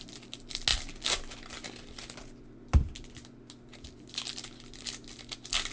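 Foil baseball-card pack wrappers crinkling and tearing as they are opened by hand, in irregular crackly bursts. A single dull thump about three seconds in.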